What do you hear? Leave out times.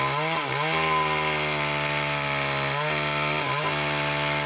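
Small two-stroke chainsaw running at high revs while cutting through a log, its engine tone steady.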